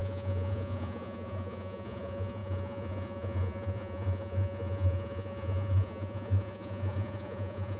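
Tractor engine running steadily under load, pulling a mounted disc plough through the soil, with a strong low drone and an even hum that does not change.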